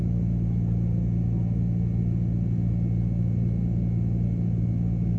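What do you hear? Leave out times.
Boeing 767-300ER's twin turbofan engines heard inside the cabin from over the wing while climbing out.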